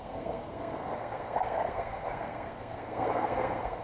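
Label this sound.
water splashing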